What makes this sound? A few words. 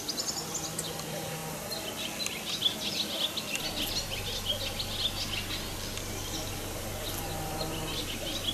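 footsteps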